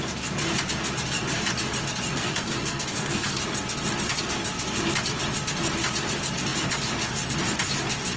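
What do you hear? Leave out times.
Kubota M8540 tractor's diesel engine running steadily while pulling a square baler and bale accumulator through the hay, with continuous clattering and knocking from the working machinery.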